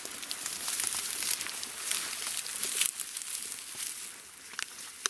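Dry tall grass rustling and crackling as people and leashed spaniels move through it, with many small snaps of stems.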